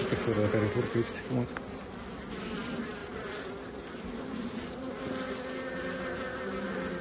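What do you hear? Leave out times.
Honeybees buzzing around a frame lifted out of an open hive: a steady hum of many bees at several overlapping pitches.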